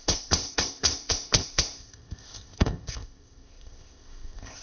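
Small ball-peen hammer tapping on the solid edge of a 1949 Emerson desk fan's motor stator, driving it out of the housing. It is a quick run of light strikes, about four a second, for the first two seconds, then a single knock about three seconds in.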